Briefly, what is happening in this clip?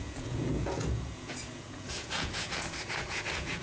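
Small knife cutting into an orange on a plastic board, with scattered sharp clicks and knocks.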